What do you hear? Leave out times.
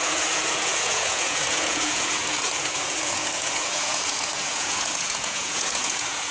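N-scale model trains running on the track: a steady high hiss of wheels and motors, with quick irregular clicks as the wheels cross the rail joints.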